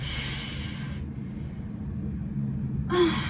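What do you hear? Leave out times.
A woman breathing hard from exertion.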